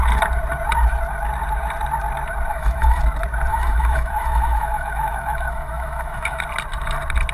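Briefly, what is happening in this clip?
Axial SCX10 RC crawler's electric motor and gear drivetrain whining steadily as the truck drives through water and wet leaf litter, heard close from a camera on the truck.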